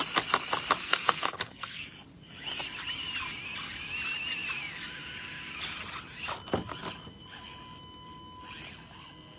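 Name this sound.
RC car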